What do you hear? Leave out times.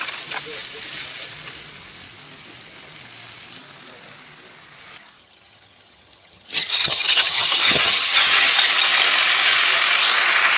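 Onions and greens frying softly in a wok.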